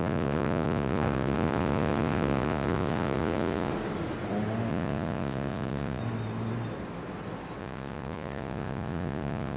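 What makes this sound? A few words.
chanting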